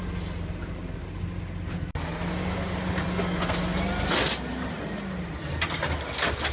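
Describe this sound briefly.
CNG-powered Amrep automated side-loader garbage truck emptying recycling carts: the engine runs steadily while the hydraulic arm whines up and down several times, with sharp bangs as the carts are tipped and set down.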